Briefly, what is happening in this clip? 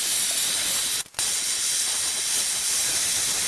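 MAPP gas hand torch burning with a steady hiss as it heats a bare cast-iron small-block Chevy engine block.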